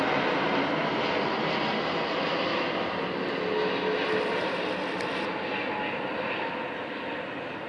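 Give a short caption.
Boeing 787-8 Dreamliner on landing approach with gear down.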